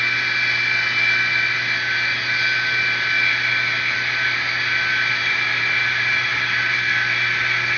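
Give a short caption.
Several N scale diesel locomotives' ESU sound decoders playing steady sampled diesel engine sound through their tiny onboard speakers. Most of the sound sits high, with little low end.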